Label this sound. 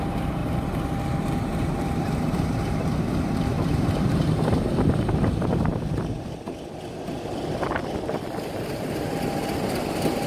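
diesel locomotive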